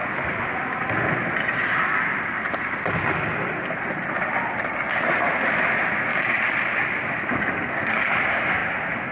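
Ice hockey skates scraping and carving on the ice, with sharp clacks of sticks and puck about two and a half seconds in, about four and a half seconds in, and near the end.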